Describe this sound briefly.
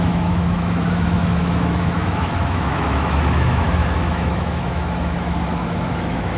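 A car running: a steady low hum over a constant wash of engine and road noise.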